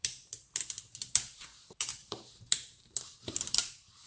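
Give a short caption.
Neodymium magnet balls snapping onto one another, each contact a sharp metallic click. The clicks come in quick irregular clusters separated by short pauses.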